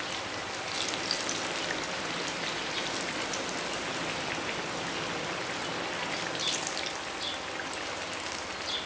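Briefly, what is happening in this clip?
Battered bananas deep-frying in hot oil during the first fry: a steady sizzle.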